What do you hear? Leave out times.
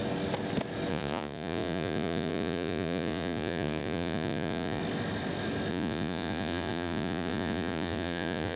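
Steady mechanical hum with several held tones.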